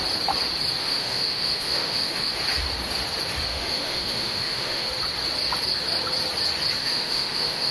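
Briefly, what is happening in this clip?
Crickets chirping in a continuous, rapidly pulsing high trill, over a steady hiss.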